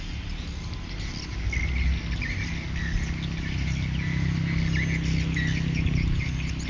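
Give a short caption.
Small birds chirping and twittering over a steady low hum.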